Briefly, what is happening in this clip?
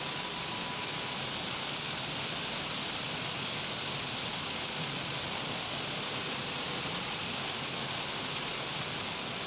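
PET bottle washing line running: a loud, steady mix of machine noise and water pouring into a stainless steel washing trough, with a faint whine coming and going.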